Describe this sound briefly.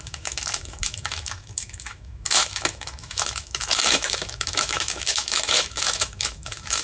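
Foil wrapper of a basketball card pack crinkling and being torn open by hand.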